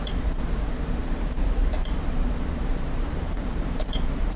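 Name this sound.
computer mouse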